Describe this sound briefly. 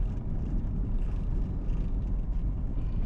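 City road traffic: a steady low rumble of passing vehicles.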